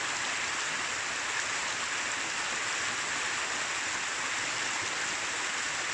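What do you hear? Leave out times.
Shallow mountain river running over rocks and stones: a steady rush of flowing water with no breaks.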